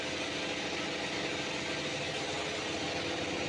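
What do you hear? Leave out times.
Band sawmill running steadily with no log in the cut.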